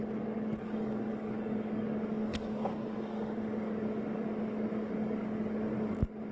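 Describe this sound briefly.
TIG welding arc on a steel socket from a Lincoln TIG 200.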